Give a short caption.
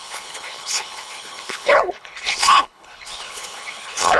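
Pink rubber pig squeeze toy being squeezed by hand, letting out about five short oinks at uneven intervals.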